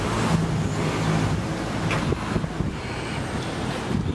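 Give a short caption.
Wind buffeting the camera's microphone: a steady rushing noise with a low rumble.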